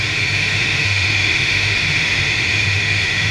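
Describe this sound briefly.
Snowmobile engine running steadily as the sled travels along a snow trail, with a constant hiss of track and wind noise.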